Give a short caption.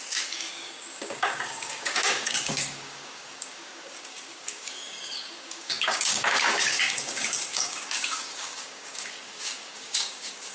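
Water splashing and sloshing in a plastic basin as hands handle and cut jambo fruits (Malay apples) soaking in it, with scattered small clicks.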